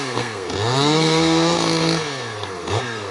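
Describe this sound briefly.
Stihl MS 661 two-stroke chainsaw ripping lengthwise through a log to cut boards.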